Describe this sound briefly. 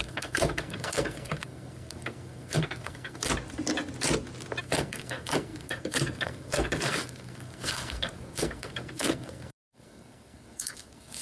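Slime coated in gold foil star confetti being squeezed, a dense crinkling.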